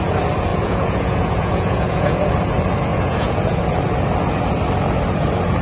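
Outdoor crowd ambience at a cricket ground: a steady low rumble under indistinct voices of spectators.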